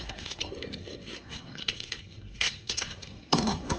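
Light clicks and clinks of slime-making materials being handled, with a sharp click about two and a half seconds in and a louder burst of noise about three and a half seconds in.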